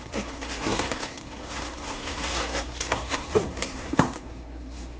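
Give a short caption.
Honeycomb kraft paper wrap crinkling and crackling as it is pressed into a cardboard box and the flaps are folded down.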